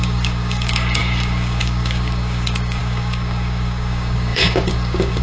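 Small clicks and scrapes of a screwdriver working on the brush cap of an old Milwaukee drill's metal motor housing, to take out the carbon brushes, with one sharp click just before four and a half seconds in, over a steady low hum.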